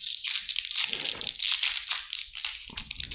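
Foil wrapper of a 2018 Topps Fire baseball card pack being torn open and crinkled in the hands: a dense run of small crackles as the cards are pulled out.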